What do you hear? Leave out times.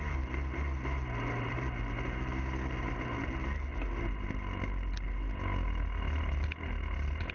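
Engine of a 2022 Husqvarna TE300i two-stroke dirt bike running loud, its pitch rising and falling as the throttle is worked while riding, over a heavy low rumble, with a few sharp clicks scattered through.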